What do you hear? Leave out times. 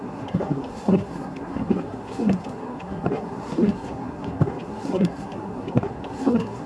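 Sounds from inside a vehicle driving in a snowstorm.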